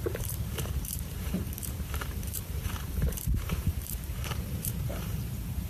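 Goat chewing, a faint steady run of soft crunching clicks about two a second.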